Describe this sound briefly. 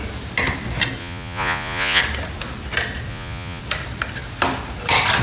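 Scattered light clicks and taps of plastic Synology drive trays and hard drives being handled on a stone countertop.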